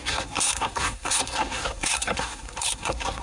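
Hand ratchet with a deep 10 mm socket clicking in short, irregular runs as it works a copper nut on the battery hold-down loose.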